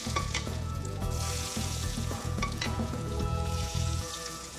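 Hot olive oil sizzling in a frying pan after pan-frying lamb steaks with garlic, with a few sharp taps of a metal spoon against the pan.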